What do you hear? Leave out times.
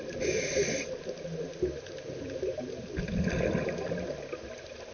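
Scuba regulator breathing underwater.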